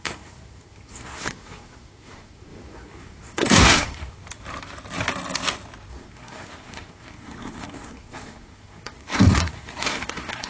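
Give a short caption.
Cat shifting and scrabbling inside a cardboard box: scratchy rustling and scraping on the cardboard, broken by four louder bumps against the box.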